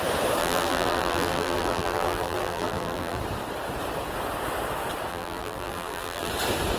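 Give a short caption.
Small sea waves breaking and washing over a flat rock shore, the hiss of the surf rising and falling in slow surges, with wind buffeting the microphone.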